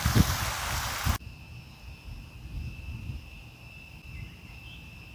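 Outdoor ambience. First, a second and a half of wind hissing and rumbling on the microphone. After a cut, a faint, steady, high-pitched drone of insects holding one pitch.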